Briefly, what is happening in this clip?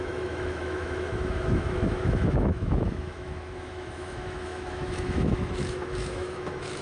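Bobcat skid-steer loader's diesel engine running steadily.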